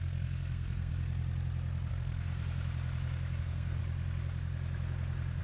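Light aircraft's piston engine running steadily, a loud even low drone.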